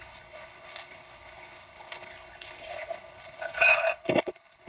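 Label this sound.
faucet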